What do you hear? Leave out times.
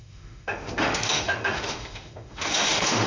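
Wooden loom sley pushed along by hand, its reed scraping across the tight warp threads in two strokes.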